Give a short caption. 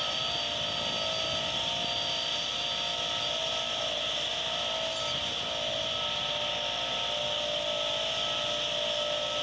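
Massey Ferguson 385 tractor's diesel engine running steadily while the circular saw discs of its front-mounted hydraulic tree trimmer spin, giving a steady high whine. The spinning blades rasp and brush through leafy branches as they cut into the tree canopy.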